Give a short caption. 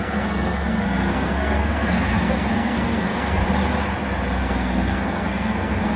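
Caterpillar wheel loader's diesel engine running close by, a deep steady note that shifts a little a few times.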